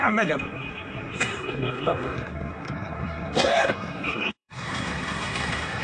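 Outdoor background noise with a few brief voices, broken by a sudden cut. After the cut comes steady city road traffic noise, with something passing close by.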